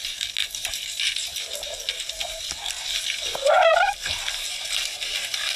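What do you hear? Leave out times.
Underwater sound picked up by a GoPro in its waterproof housing: scattered sharp clicks and crackles, with three short squeaky creaks.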